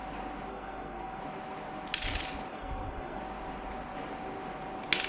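Plastic LEGO bricks clicking and rattling as they are handled and pressed onto a baseplate: a short clatter about two seconds in and another near the end, over a steady background hum.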